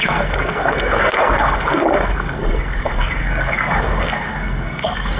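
Creek water trickling, with a few short sharp splashes and ticks, the loudest about a second in.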